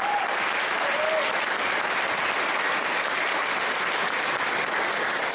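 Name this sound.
applause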